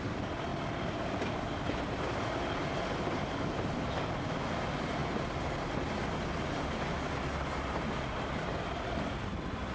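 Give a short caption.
British Rail Class 121 "bubble car" diesel railcar running along the line, heard from an open window onboard: diesel engine, wheels on the rails and rushing air.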